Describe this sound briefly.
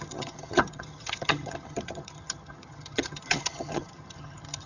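Hydraulic bottle jack being pumped by hand.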